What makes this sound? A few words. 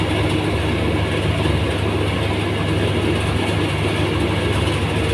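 background hum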